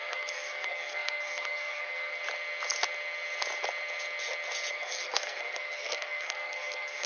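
Fineliner pen nib scratching across sketchbook paper in short, irregular strokes as curved lines are inked. A faint steady whine sits underneath.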